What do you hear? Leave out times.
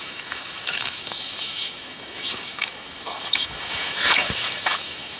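Insects droning steadily in one high-pitched band.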